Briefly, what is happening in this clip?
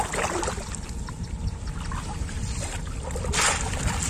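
A bamboo polo fish trap slammed down into shallow muddy water.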